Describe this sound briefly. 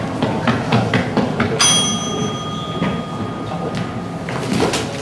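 Longsword sparring: quick clacks and knocks of the practice swords.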